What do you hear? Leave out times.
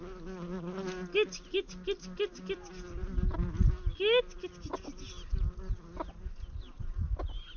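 A flying insect buzzing, its hum steady but wavering and gliding up in pitch now and then, with scattered clicks.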